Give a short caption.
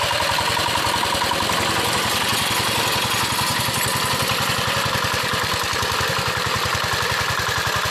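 Single-cylinder diesel engine of an old two-wheel hand tractor running steadily with a rapid chug, pulling a plow through a muddy rice paddy.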